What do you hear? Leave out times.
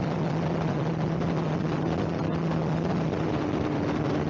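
Loud, steady rush of wind across the camera microphone of a wingsuit BASE jumper in flight, with low humming tones under it that drift slowly in pitch.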